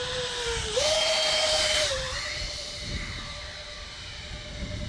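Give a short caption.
Four 64 mm electric ducted fans on a radio-controlled model airliner, spun by Turnigy 4200KV motors, whining at a steady pitch in flight.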